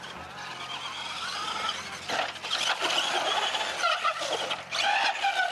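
Electric motor of a 2.2-scale RC monster truck whining as it is throttled up and down, the pitch sliding with speed. It gets louder about two seconds in, with a few short knocks as the truck rolls over on the dirt.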